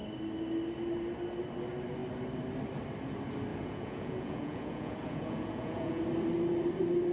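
Class 455 electric multiple unit moving out along the platform: a steady rumble of wheels on the rails under a traction-motor hum that rises slightly in pitch as it gathers speed.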